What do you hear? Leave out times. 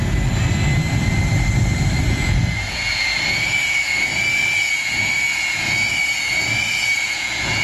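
Jet-powered semi truck's turbine engine running with a steady high whine.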